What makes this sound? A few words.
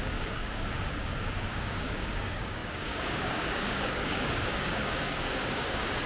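waterfall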